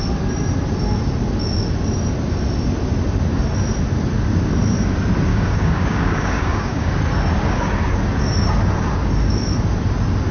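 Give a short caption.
Crickets chirping in a steady run of evenly spaced high-pitched pulses, over a continuous low rumble of wind on the microphone.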